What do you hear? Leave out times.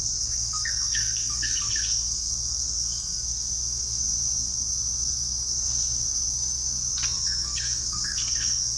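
Steady high-pitched insect drone, with a low rumble under it. Three short runs of quick, falling bird notes cut through.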